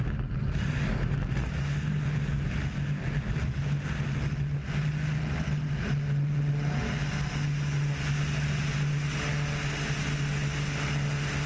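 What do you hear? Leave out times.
Wolf Pitts Pro aerobatic biplane's engine and propeller running hard, heard through heavy wind rush on a camera mounted outside the aircraft.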